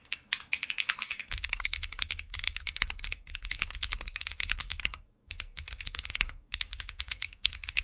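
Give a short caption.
Continuous fast typing on a mechanical keyboard fitted with stock, unlubricated Akko Cream Blue tactile switches and a polycarbonate plate without the silicone pad, giving a super creamy keystroke sound with a few short pauses.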